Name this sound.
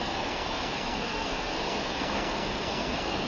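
waterfall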